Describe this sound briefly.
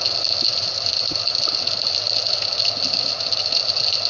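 Underwater ambience heard through a camera's waterproof housing: a steady high hiss sprinkled with dense, fine crackling ticks.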